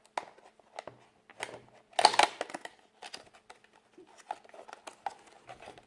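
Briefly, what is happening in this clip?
A clear plastic packaging sleeve sliding and scraping off a small cardboard box.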